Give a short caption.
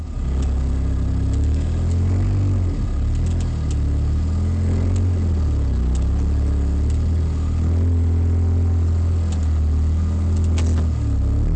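Polaris RZR side-by-side's engine running loudly, revving up and down as it crawls over rock, with scattered sharp knocks and clatters.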